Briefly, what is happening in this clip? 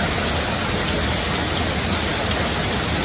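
Heavy rain falling: a steady, even hiss of a downpour that does not let up.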